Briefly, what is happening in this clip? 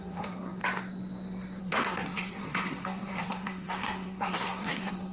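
Small clicks and scratches of little plastic toy pieces being fitted together and handled on a table, over a steady low hum.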